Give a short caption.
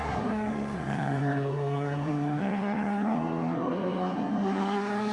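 Modified twin-turbo flat-six of a Porsche 997 GT2 at full throttle. Its pitch drops as it comes past.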